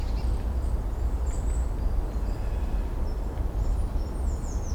Morasko Nature Reserve - autumn moring
morning nature sounds in the Morasko forest. (roland r-07)